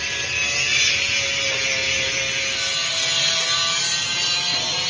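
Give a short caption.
Handheld angle grinder grinding the weld seams down on a thick steel rim plate, its motor pitch wavering as it is pressed into the metal.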